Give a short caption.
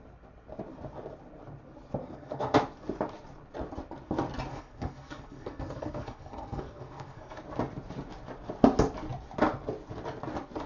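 Foil card-pack wrappers and cards being handled: irregular crinkling, tearing and rustling.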